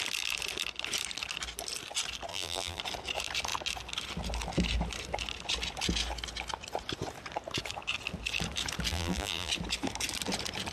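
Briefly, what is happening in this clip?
Two dogs eating wet chicken-liver food from wooden bowls right at the microphone: a steady run of wet licking and chewing clicks with occasional dull knocks.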